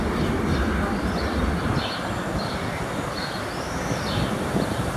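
Outdoor background: birds chirping now and then over a steady low rumble.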